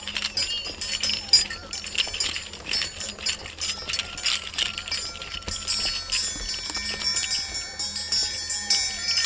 excerpt of KODAMA session in the woods north of La Pommerie
france